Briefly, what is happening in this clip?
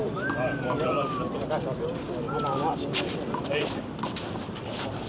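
One-wall handball play: a rubber handball slaps sharply and repeatedly against hands, wall and court.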